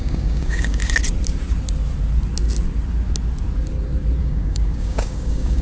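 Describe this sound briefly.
Wind buffeting the microphone on an open golf course, a steady low rumble, with a few sharp clicks and taps.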